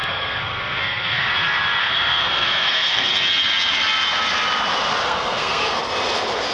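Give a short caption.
Airbus A321-213 jet airliner at takeoff thrust, its CFM56 turbofans roaring with a high whine.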